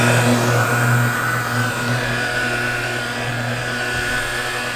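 Electric car polisher running at a steady medium speed, its foam pad working first-stage polish into the paint: a steady motor hum with a higher whine above it, swelling slightly as the pad moves.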